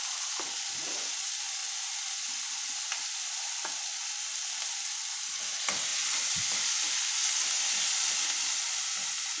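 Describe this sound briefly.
Sliced onions sizzling in hot oil in a kadai as they are sautéed toward translucent, with a metal spatula scraping and clicking against the pan as they are stirred.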